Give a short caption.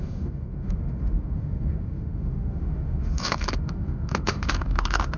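Car cabin noise while driving: a steady low rumble of engine and tyres.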